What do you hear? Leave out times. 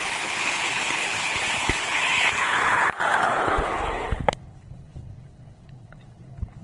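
Steady rush of a waterfall and stream.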